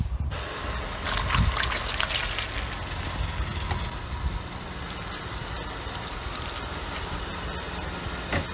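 A car tyre rolling onto a block of green gelatin jelly and squashing it, with a wet squelch and splatter about a second in, then a steady wet hiss.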